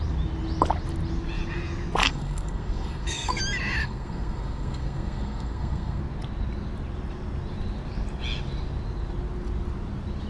kiyosumi gardens, tokyo - the sound of a fish mouths, elongating out of the cloudy pond
Tokyo, Japan, 10 November 2013